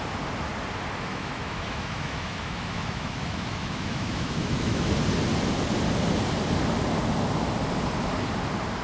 旭海牡丹灣, Mudan Township - At the beach
At the beach, Sound of the waves, wind
Zoom H2n MS+XY